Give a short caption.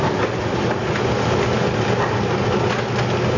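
Steady drone and hum of processing machinery aboard a factory ship, with light clatter and knocks of metal pans being handled throughout.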